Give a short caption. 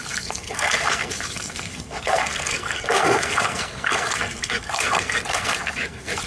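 Water splashing and sloshing in a plastic kiddie pool packed with water balloons as a golden retriever moves and paws around in it, in irregular splashes.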